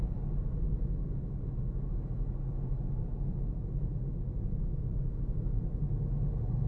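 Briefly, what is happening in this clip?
Car cabin rumble.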